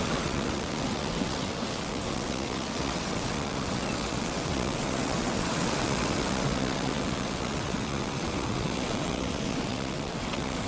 East Pier, Whitby, UK - Mid tide on the slip way ...
Mid tide on the slip way ... lavalier mics clipped to bag ... bird calls from rock pipit and herring gull ...
11 January 2019, 09:40